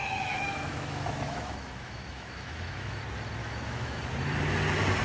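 Police car siren on a slow falling wail that fades out after about a second as the car pulls away. It leaves a low vehicle rumble that grows louder again near the end.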